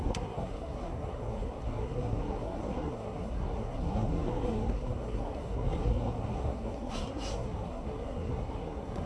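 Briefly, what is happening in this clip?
Wind buffeting the microphone and tyres rolling on asphalt as a 1997 Giant Iguana commuter bike rides along the road. A faint steady hum sinks slowly in pitch as the bike slows, with a few sharp ticks.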